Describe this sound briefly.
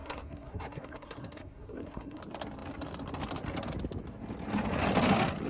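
Electric ride-on road sweeper running with a steady, rough mechanical noise.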